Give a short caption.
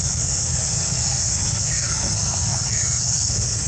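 Steady high-pitched drone of an insect chorus over a low steady rumble, broken by a few sharp clicks and faint short chirps.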